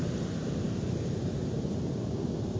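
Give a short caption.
Steady low rumble of a small fishing boat underway at sea: the engine's drone mixed with wind on the microphone, even and unbroken.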